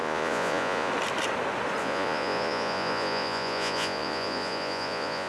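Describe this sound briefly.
Steady rushing wash of surf on the beach.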